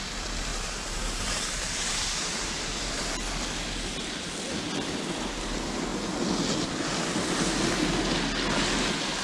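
Wind buffeting the microphone on a moving chairlift, a steady rush that swells and eases in gusts every few seconds.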